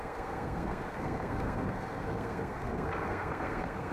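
Steady wind rushing over the microphone of an action camera on a moving bicycle, with a low rumble of road noise underneath.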